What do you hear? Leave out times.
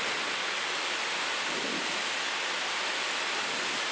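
Steady rush of wind over a camera mounted outside on the wing of a small propeller aircraft in flight, with a faint steady hum of the engine and propeller beneath it.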